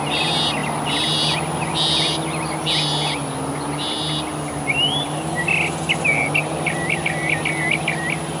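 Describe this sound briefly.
Outdoor ambience of several birds singing and calling, with quick runs of chirping notes and a few buzzy trills, over a steady low hum.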